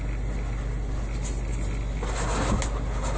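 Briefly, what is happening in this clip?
Fingers pressing and rubbing ribbon trim onto a felt hat brim.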